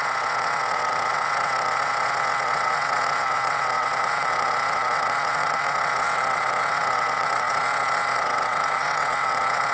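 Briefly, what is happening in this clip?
Hobao Mach two-stroke nitro engine idling steadily with the truggy on a stand, on its first break-in tank and set rich as the manual calls for.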